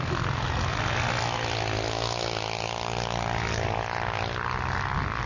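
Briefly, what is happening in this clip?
Off-road motorcycle engines revving up and down under load while towing skiers over snow, with a steady low engine drone underneath.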